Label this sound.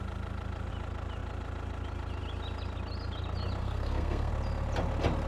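engine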